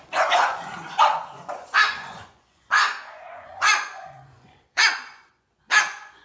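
Cockatoo imitating a dog's bark, about nine barks roughly a second apart.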